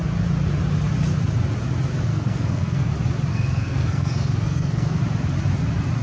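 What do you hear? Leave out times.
Outdoor ambience.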